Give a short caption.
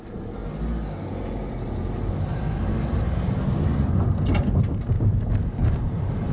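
Car driving off from a standstill.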